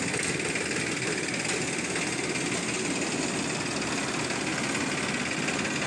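Diesel tractor engine running steadily, with two sharp clicks about half a second and one and a half seconds in.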